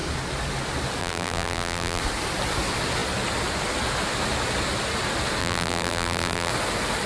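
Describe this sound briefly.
Steady rush of a rocky mountain river pouring over boulders in a small cascade.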